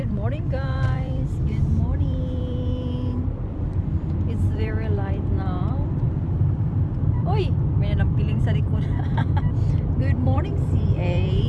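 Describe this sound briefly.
Steady low rumble of a car driving, heard from inside the cabin, with short snatches of voices over it.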